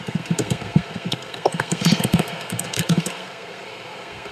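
Typing on a computer keyboard: a quick run of keystrokes that stops about three seconds in, followed by a single sharp click near the end.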